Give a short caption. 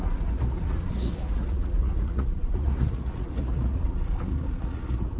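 Boat motor running at low speed with wind on the microphone, and the mechanical clicking of a fishing reel being wound in on a hooked bluefin tuna.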